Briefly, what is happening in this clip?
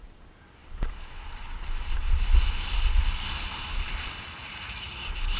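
Kona Process 167 full-suspension mountain bike speeding down a dirt singletrack, heard through a helmet camera.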